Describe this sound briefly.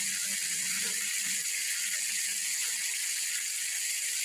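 Whole chicken deep-frying in a pot of hot oil, the oil sizzling steadily.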